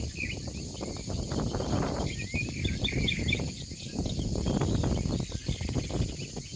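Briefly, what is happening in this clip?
Outdoor night ambience: a steady high chirring with many short bird-like chirps over an uneven low rumble.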